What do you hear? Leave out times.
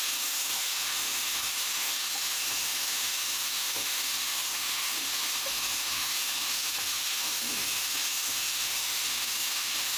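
Sliced hot dogs and bologna sizzling steadily in a frying pan as they are stirred with a wooden spoon.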